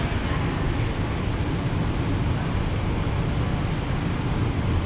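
Steady low rumble with a fainter hiss above it: the air-handling and ventilation system of a large indoor swimming-pool hall running.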